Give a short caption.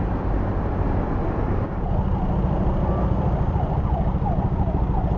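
Steady wind and road rumble on a Honda Click scooter's on-board camera microphone.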